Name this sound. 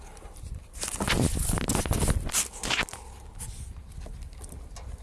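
air blower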